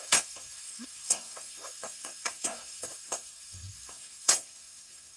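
Chopped onion, garlic and green chillies sizzling in oil in an aluminium kadai, stirred with a metal spatula that scrapes and knocks against the pan several times, the loudest knock about four and a half seconds in.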